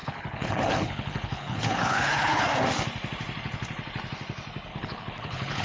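Honda Amaze sedan driving slowly over a rough, stony dirt track: its engine running with tyres crunching on loose rock, the sound swelling a few times as it climbs.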